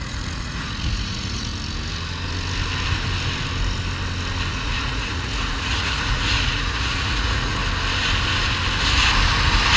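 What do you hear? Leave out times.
ATV engine running under way, with wind rushing over the microphone.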